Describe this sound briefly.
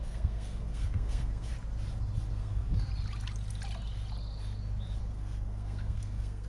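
Liquid dye trickling and sloshing in a plastic bucket as carpet pieces are dipped, squeezed and lifted out, with a steady low hum underneath.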